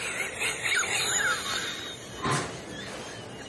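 A woman's stifled, breathy laughter behind a hand, with faint high wavering squeaks, and a sharp breath about two seconds in.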